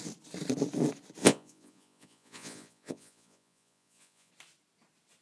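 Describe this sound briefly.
Handling noise from the recording phone as it is moved and set down.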